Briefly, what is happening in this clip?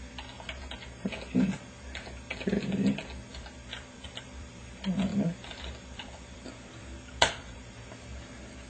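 Irregular light clicks of typing on a computer keyboard.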